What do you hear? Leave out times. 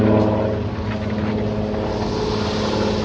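Single-engine seaplane's propeller engine droning as it flies low overhead and away, steady in pitch and swelling and easing in loudness, with some wind on the microphone.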